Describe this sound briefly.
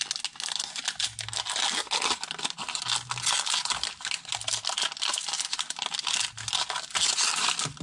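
A Pokémon TCG booster pack's foil wrapper crinkling and tearing as it is opened.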